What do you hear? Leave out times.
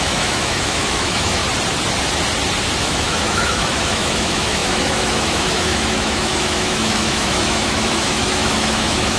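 The Rain Vortex indoor waterfall pours steadily into its pool below, an even, unbroken rush of falling water.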